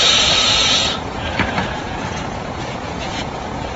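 A steady hiss that fades and cuts off about a second in. Then near silence, with a few faint light clicks as a glass pane is set onto its supporting rods.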